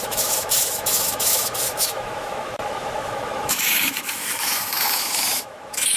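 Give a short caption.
A steel turning tool cutting into a spinning redwood blank on an electric wood lathe: a continuous rough scraping hiss of shavings being peeled off. It breaks off briefly several times as the tool eases off the wood, over a steady hum from the lathe.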